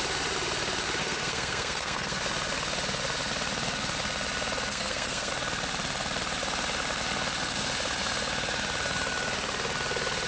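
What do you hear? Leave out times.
Helicopter running on the ground with its main rotor turning: a steady high turbine whine over the even, rhythmic beat of the rotor blades.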